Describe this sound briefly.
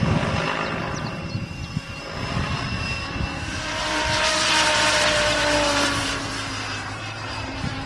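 Diabolo 700 RC model helicopter in flight, its drive whining steadily while the rotor blades whoosh in loud swells as it swings through manoeuvres.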